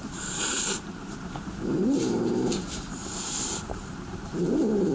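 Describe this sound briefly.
Angry cat yowling.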